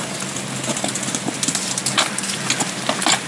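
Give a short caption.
Small three-wheeled kick scooter rolling and rattling over a wet concrete path, along with the rider's kicking steps: scattered light clicks and taps.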